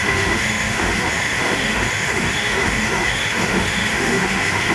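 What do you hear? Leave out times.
Balco 3D printer running a print: its motors whir steadily as the print head and bed move, with short high tones coming and going.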